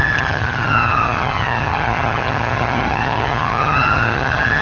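Emergency vehicle siren wailing in a slow rise and fall. It sweeps down over the first couple of seconds, then climbs back up, about one full cycle in five seconds.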